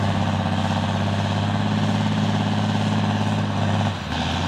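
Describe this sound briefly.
Big farm tractor diesel engines working hard under load, pulling a loaded Tatra dump truck.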